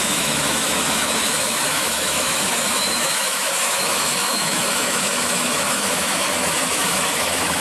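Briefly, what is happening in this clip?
Sikorsky S-58DT helicopter's coupled Pratt & Whitney PT6T turboshaft engines running during start-up as the main rotor spins up.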